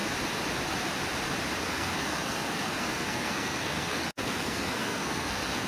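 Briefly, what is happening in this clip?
Steady rushing of Brooks Falls and the river pouring over the waterfall's lip, with a few momentary dropouts.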